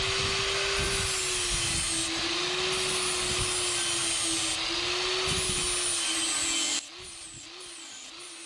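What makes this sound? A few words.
angle grinder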